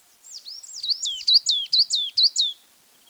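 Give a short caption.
A songbird singing faintly: two phrases of repeated high notes, each note sliding downward.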